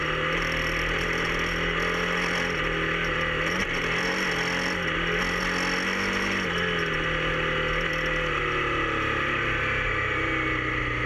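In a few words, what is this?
motorcycle engine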